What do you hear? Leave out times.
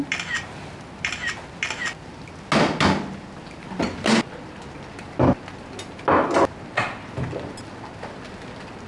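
Kitchen handling sounds: dishes and cutlery knocking and clinking.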